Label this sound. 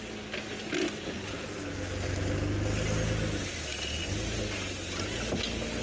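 vehicle engine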